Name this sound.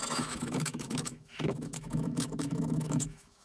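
paint scraper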